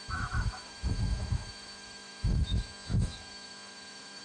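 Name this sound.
microphone noise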